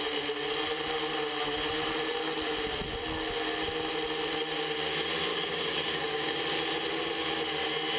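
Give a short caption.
A quadcopter's electric motors and propellers hum steadily overhead, a stack of steady whining tones.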